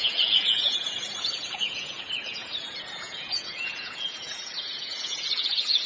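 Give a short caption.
Songbirds singing, a dense chorus of fast high trills and chirps.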